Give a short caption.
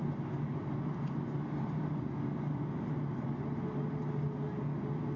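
Boeing 737 MAX cabin noise while taxiing: the CFM LEAP-1B engines at low taxi thrust give a steady low hum and rumble, with no spool-up.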